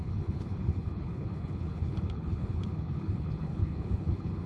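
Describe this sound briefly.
Airliner cabin noise on final approach: a steady low rumble heard from inside the cabin, with a few faint ticks.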